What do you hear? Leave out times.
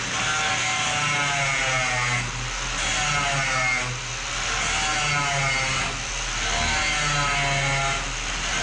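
Handheld grinder cutting into the steel body panel of a 1962 Chevrolet Impala. The motor's whine sags and climbs again and again as the disc bites into the metal and eases off.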